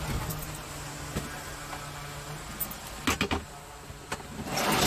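Handling noises inside a Scania R truck cab over a steady low hum: a quick cluster of sharp knocks about three seconds in, then a rustling clatter near the end.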